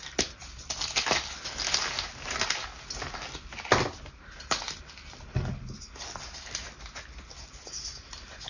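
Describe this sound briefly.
Gym chalk worked by hand: powder rubbed between the fingers and pressed chalk balls crushed and crumbling, a gritty, crunchy rustle with a few sharp cracks as pieces snap.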